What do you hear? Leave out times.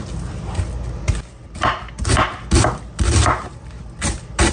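Chef's knife slicing green cabbage on a wooden cutting board: sharp knocks as the blade cuts through the leaves and hits the board, coming in quick irregular runs with short pauses.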